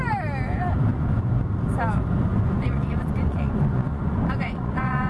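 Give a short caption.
Steady low road and engine rumble inside a moving car's cabin, with a man's and a woman's voices laughing and calling out over it at intervals.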